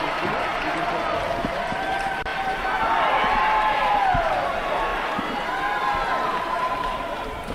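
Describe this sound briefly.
Fencing-hall ambience during a live foil bout: many overlapping distant voices, with gliding squeak-like tones and light footfalls that fit fencers' shoes working the piste.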